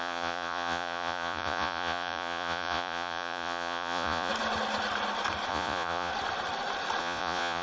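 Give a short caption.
Rental go-kart engine heard onboard, easing off and slowing to a low idle as the kart rolls in off the track, growing steadily quieter.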